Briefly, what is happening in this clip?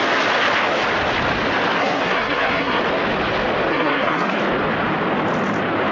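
Jet noise from a formation of CT-114 Tutor trainers, each with a single J85 turbojet, flying past.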